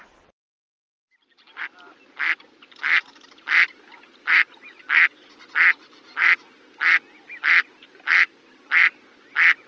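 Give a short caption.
Ducks quacking.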